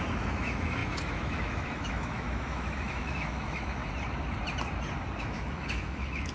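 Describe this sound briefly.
A large flock of birds calling over one another in a dense, continuous chatter of short calls, over a steady low background rumble.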